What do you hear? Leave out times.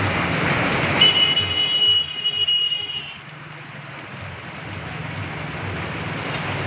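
Heavy rain pouring steadily onto the road.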